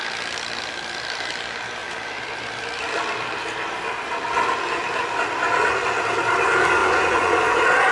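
Cargo barge's engine running steadily, growing louder from about halfway through.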